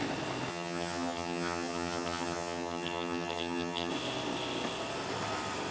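Juki MO-3616 industrial overlock serger sewing a 4-thread overlock seam on knit fabric, running steadily with a dense mechanical whir from the moment it starts.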